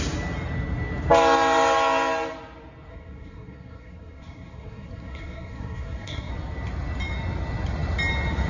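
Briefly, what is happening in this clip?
Diesel freight locomotive horn sounding the grade-crossing signal: two long blasts, a short one.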